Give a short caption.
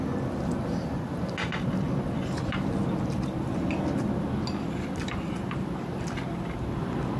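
Chopsticks clicking sharply against a ceramic bowl while noodles are picked up and eaten, about six irregular knocks with a steady low background underneath.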